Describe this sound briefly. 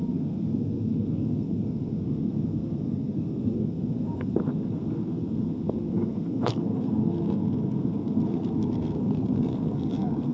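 Steady airliner cabin noise during the descent: a low, even rumble of engines and airflow.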